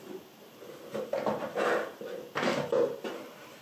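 Small toys being handled and set down on a box on a table, soft rustling with a small knock near the three-second mark.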